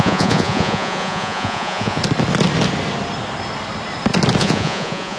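Fireworks bursting over a stadium: scattered sharp bangs and crackles over a steady wash of crowd noise, with a quick cluster of bangs a little after four seconds in.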